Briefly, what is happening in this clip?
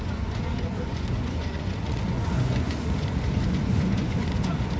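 Steady low rumble of a Tohoku Shinkansen running, heard from inside the cabin, with heavy rain ticking against the window glass. Two brief low thumps stand out.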